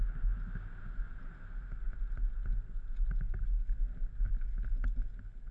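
Wind buffeting a helmet-mounted camera's microphone as a downhill mountain bike rolls fast over grass and gravel, a steady low rumble with scattered clicks and rattles from the bike.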